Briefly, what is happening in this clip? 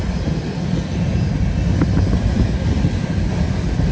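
Freight cars of a Canadian National manifest train rolling past.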